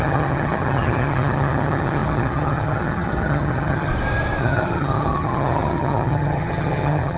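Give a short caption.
Freeway road noise from a procession of police patrol cars passing beneath an overpass.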